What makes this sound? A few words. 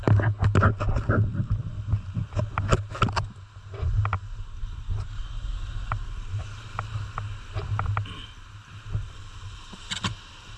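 boat knocks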